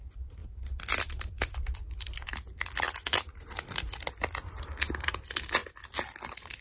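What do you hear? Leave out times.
Foil Pokémon booster pack wrapper crinkling and being torn open by hand.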